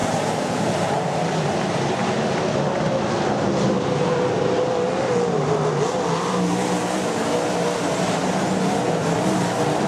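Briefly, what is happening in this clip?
Several winged sprint cars' V8 engines racing around a dirt oval: a continuous loud drone whose pitch wavers up and down as the cars lap.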